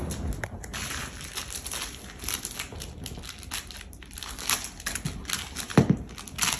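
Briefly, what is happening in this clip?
Irregular rustling, crinkling and scuffing as a Staffordshire Bull Terrier puppy plays with a toy in a fabric dog bed.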